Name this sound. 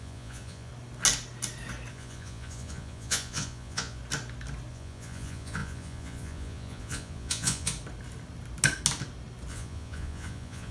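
wooden mechanism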